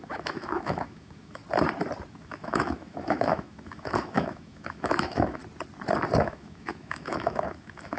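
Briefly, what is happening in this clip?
Nine-pocket plastic binder pages full of trading cards crinkling and rustling as they are handled and turned, in irregular crackly bursts.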